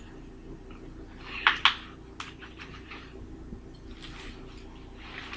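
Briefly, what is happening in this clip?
Plastic takeout container and wrappers crinkling and clicking as they are handled on a table.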